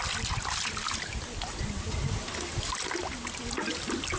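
Hands splashing and sloshing in shallow muddy water, with irregular splashes and drips.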